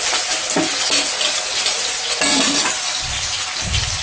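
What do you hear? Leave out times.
Sliced onions sizzling in hot mustard oil in a steel kadai. The sizzle is strongest just after they go in and eases off, with a few light knocks against the pan.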